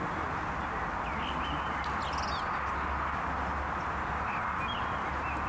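Steady outdoor background noise with a low rumble, and a few faint short calls in the distance.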